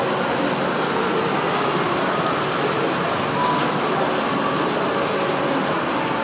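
Steady, loud rushing noise of a giant-wheel fairground ride in motion, heard from a seat on the ride.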